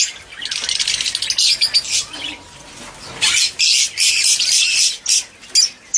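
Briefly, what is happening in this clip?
Small aviary birds, budgerigars, lovebirds and finches, chirping and chattering in quick, repeated bursts.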